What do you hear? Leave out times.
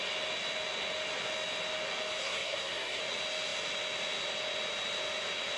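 Large military transport aircraft's engines running steadily: a loud, even rush with a constant high whine and a lower steady hum.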